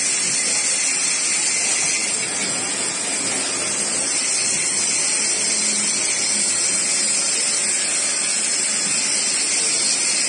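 Automatic lathe with bar feeder running, a steady hiss with no distinct strokes or rhythm.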